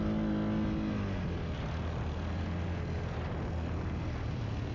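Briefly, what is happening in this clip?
Quad bikes (ATVs) riding over sand dunes.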